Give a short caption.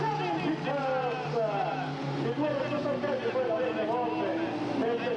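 Several 1600 cc autocross buggy engines revving hard at the same time, their pitches rising and falling with gear changes and throttle as the cars race down a dirt straight.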